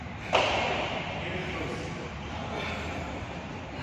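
A badminton racket strikes a shuttlecock once, sharply, about half a second in. The hit echoes and fades over about a second in a large hall, with voices in the background.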